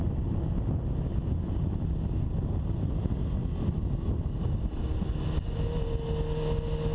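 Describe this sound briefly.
Heavy wind rush on the onboard microphone of a 2005 Suzuki GSX-R1000 at speed.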